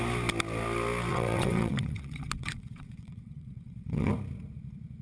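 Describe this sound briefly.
ATV engine revved hard in repeated bursts.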